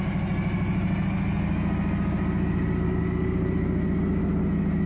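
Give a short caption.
Antique Witte stationary gasoline engine running.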